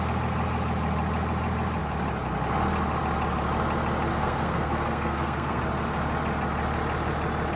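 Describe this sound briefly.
24-valve Cummins diesel pickup driving along at a steady engine note.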